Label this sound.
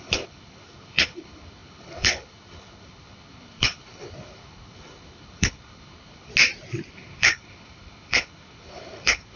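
finger snapping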